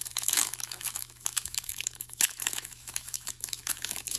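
Foil wrapper of an Upper Deck hockey card pack crinkling and tearing as it is peeled open by hand: a dense run of sharp crackles that stops near the end.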